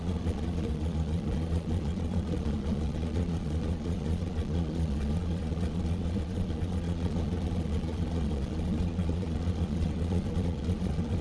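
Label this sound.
car engine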